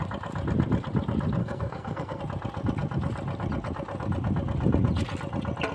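Small engine running steadily with an even beat: the engine of the pump draining the field.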